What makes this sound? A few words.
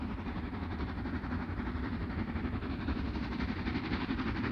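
steam train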